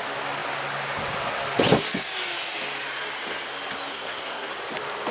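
Corded drywall screw gun run briefly about one and a half seconds in: the motor whines up fast, then winds down in a long falling whine over a couple of seconds. Behind it is the steady hiss of a fan.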